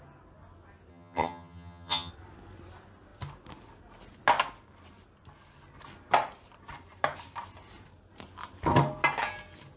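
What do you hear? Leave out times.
Hands kneading and turning an oiled ball of dough in a stainless steel bowl.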